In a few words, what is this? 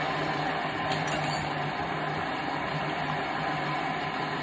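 blender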